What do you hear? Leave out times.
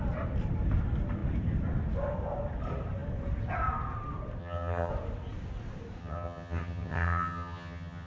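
A dog barking a few times.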